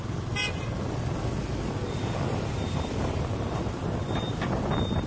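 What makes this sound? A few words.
traffic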